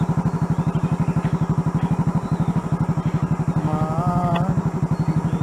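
Royal Enfield Bullet's single-cylinder engine idling with a steady, rapid, even thump. About four seconds in, a short wavering call sounds over it.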